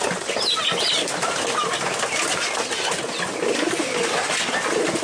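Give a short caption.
Domestic pigeons cooing over and over among a flock of chickens and pigeons, with wing flaps and scattered short clicks.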